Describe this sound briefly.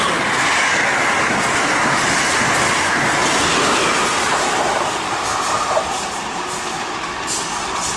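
Amtrak Acela Express high-speed trainset passing through the station at speed: a loud, steady rush of wheels on rail.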